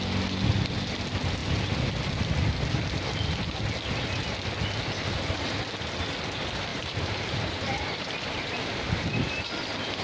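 Heavy rain falling steadily on a wet asphalt road and the vegetation beside it.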